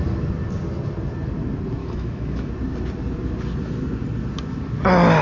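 Steady roar of a forced-air shop heater running. About five seconds in, a man gives a short grunt with a falling pitch.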